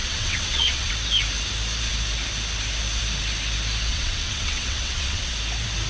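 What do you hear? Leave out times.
Outdoor ambience: a steady low hum and faint hiss.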